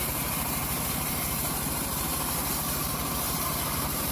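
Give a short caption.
Homemade engine-driven bandsaw mill running steadily, its blade ripping through an old teak log.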